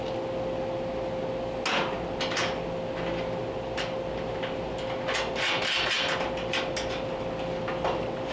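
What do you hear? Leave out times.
Scattered clicks, taps and knocks of hand tools, screws and small steel parts as a latch brace is screwed and bolted into a sheet-metal car door frame.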